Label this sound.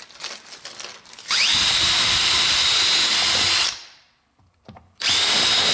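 power drill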